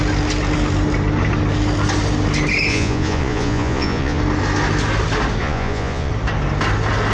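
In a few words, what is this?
excavator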